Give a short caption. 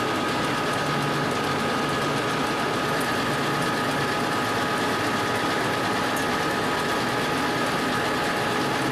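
Metal lathe running steadily, its drive giving a constant whine, as the tool turns a 2.5-inch aluminum bar.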